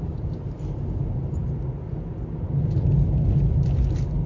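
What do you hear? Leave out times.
Road noise inside a moving car: a steady low rumble of tyres and engine, with a few brief sharp knocks or clicks along the way.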